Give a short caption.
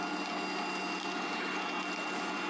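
Steady drone of fire-engine pumps running, with a constant whine, broken by a few sharp cracks from the burning caravans.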